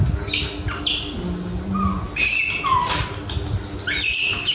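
Baby monkey crying in high-pitched, shrill screeches, three bursts of just under a second each about a second and a half to two seconds apart: distress cries of a frightened infant monkey.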